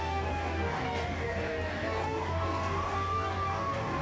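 Fire truck siren wailing over a low steady rumble. Its tone falls slowly, sweeps back up about two seconds in, then falls again.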